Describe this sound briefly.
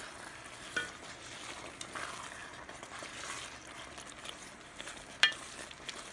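Utensil stirring a pot of anchovies in tomato sauce, with a low steady sizzle from the cooking sauce and scattered clinks of the utensil against the pot.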